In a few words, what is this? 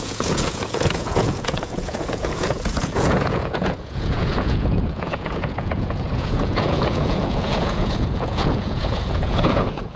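plastic bag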